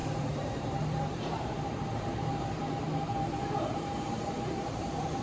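Kintetsu 1250 series electric train pulling out past a station platform. Its Hitachi GTO-VVVF traction motors give a steady whine over the rumble of wheels on rail as the cars go by.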